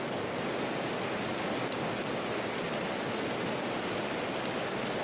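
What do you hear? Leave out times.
Steady rain falling, with a few separate drops tapping.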